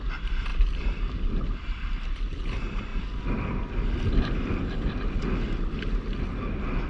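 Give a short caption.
Wind rumbling on the microphone over the wash and slosh of choppy sea water around a paddleboard, with irregular gusts and splashes.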